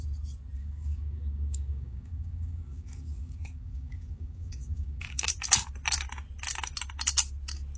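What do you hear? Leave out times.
Fishing line and lure handled close to the microphone while a knot is tied and worked tight: scattered light clicks.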